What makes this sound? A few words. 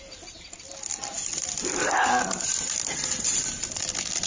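fire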